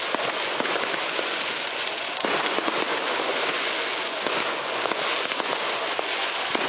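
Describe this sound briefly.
Fireworks display: a continuous, dense crackling of many rapid sharp pops from bursting shells, recorded through a poor microphone.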